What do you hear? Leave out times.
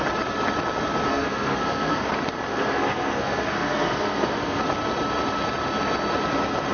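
Helicopter in flight, heard from on board: a steady rush of rotor and engine noise with a few constant high whining tones.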